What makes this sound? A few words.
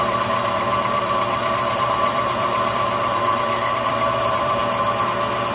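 milling machine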